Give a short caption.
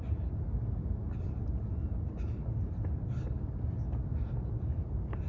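Wind buffeting the microphone: a steady low rumble, with faint scattered ticks above it.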